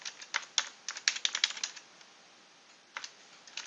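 Computer keyboard typing, faint: a quick run of keystrokes for about two seconds, a pause, then a single keystroke near the end.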